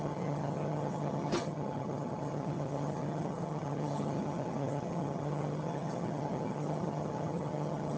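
A Kintetsu 8600 series resistor-controlled electric train running, heard from inside the car: a steady rumble of wheels on rail with a constant hum. One sharp click comes about one and a half seconds in.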